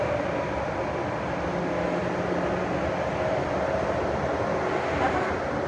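Nagoya Subway Tsurumai Line train running through a tunnel, heard from inside the car: a steady, loud running noise with a faint steady whine on top.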